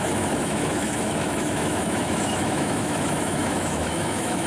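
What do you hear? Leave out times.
Kubota DC-105X combine harvester running steadily under load while it cuts and threshes rice: a loud, unbroken mechanical drone of the engine and threshing works.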